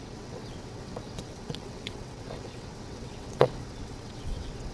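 Small plastic clicks from handling an MC4 solar-cable connector as its pin is pushed into the housing, with one sharp, much louder click about three seconds in, then a couple of soft thumps.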